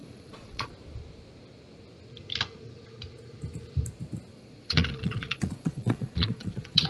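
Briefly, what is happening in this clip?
Typing on a computer keyboard: runs of quick key clicks broken by short pauses, over a faint steady hum.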